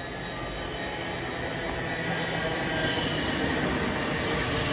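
LNER Azuma train drawing into the platform, its running noise growing steadily louder as it comes in.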